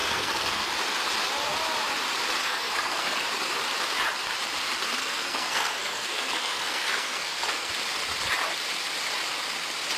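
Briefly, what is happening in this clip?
Muddy flash-flood water rushing steadily down a rocky gully, with a few short knocks through it.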